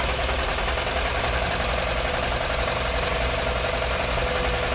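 Chevrolet 350 V8 in a 1987 Grumman Kurbmaster step van running with a big time knock, a fast hammering that sounds like a jackhammer. The knock points to worn rod bearings, and the owner fears it could throw a rod soon.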